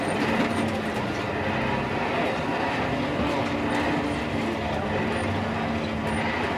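Coal forge blower running steadily with a constant low hum, blowing air into the fire while an iron bar heats.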